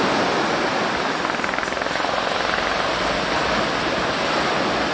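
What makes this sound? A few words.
sea waves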